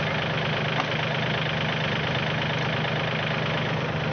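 Skid-steer loader's engine running steadily, a constant low hum, with a light knock about a second in.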